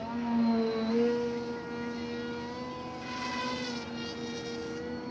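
Electric motor and propeller of a Joysway Dragonfly RC flying boat, a steady whine that rises slightly in pitch about half a second in, then wavers and swells as the model flies overhead.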